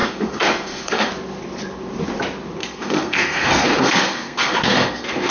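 Kitchen handling sounds: a refrigerator door being shut and a container set down and handled on a countertop. A series of clicks and knocks, the sharpest knock about four and a half seconds in and a brief clatter near the end.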